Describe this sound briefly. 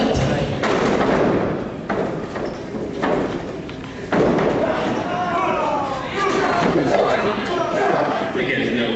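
Repeated thuds and slams of wrestlers' bodies hitting the ring canvas, with people's voices talking and calling out over them, on a rough handheld-camcorder recording.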